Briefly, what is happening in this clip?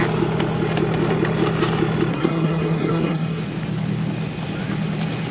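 Pickup truck engine idling steadily.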